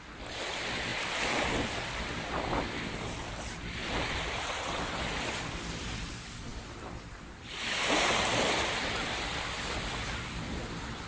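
Waves washing up on a sandy beach in three surges a few seconds apart, the loudest about seven and a half seconds in, over a low wind rumble on the microphone.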